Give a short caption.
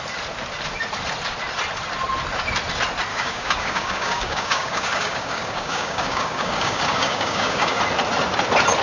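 Narrow-gauge steam train passing at close range.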